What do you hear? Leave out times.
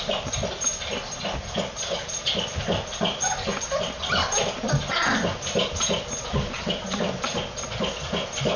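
A litter of three-week-old golden retriever puppies moving about on bedding: many small scrabbling and scratching sounds throughout, with occasional brief whimpers and squeaks.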